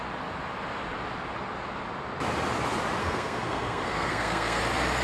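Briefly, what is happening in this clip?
Heavy trucks passing on a motorway: tyre and diesel engine noise.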